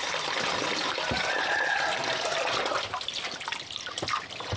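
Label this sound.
chicken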